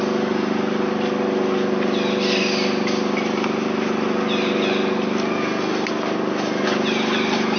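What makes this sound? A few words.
outdoor ambience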